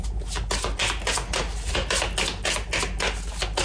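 Oracle cards being shuffled by hand: a quick, irregular run of short card flicks and slaps.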